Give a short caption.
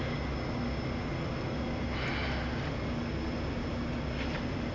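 Steady engine, propeller and airflow noise in the cockpit of an ATR 72 turboprop on final approach.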